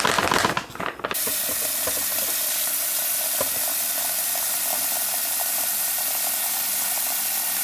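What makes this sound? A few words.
water tap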